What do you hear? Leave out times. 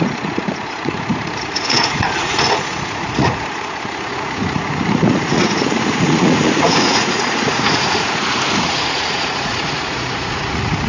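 Dump truck running as its tipped bed rises and a load of soil slides out, an uneven rumble of engine and falling dirt.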